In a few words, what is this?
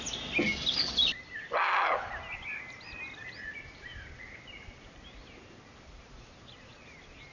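birds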